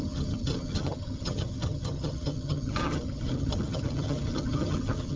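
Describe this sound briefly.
Motorized drain-cleaning cable machine running, its cable spinning and rattling in a clogged greasy kitchen drain line with constant clicking.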